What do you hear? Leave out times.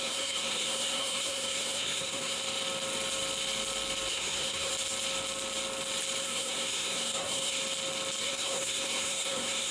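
Stick-welding arc burning on stainless steel during a vertical-uphill cover pass: a steady, unbroken hiss with a steady tone beneath it.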